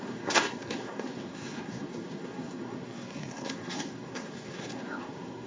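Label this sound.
cat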